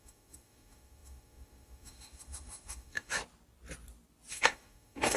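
Drawing tools handled on paper: faint scratches and small clicks from a charcoal pencil, then sharper clicks and a short, louder rustling clatter near the end as tools are put down and picked up.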